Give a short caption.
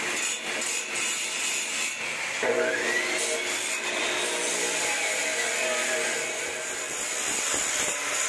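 Stick (arc) welding on square steel tubing: the steady hissing crackle of the electrode's arc.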